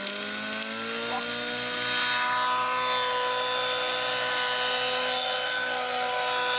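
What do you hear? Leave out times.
Nitro glow engine of an SAB Goblin Black Nitro 700 radio-controlled helicopter spooling up.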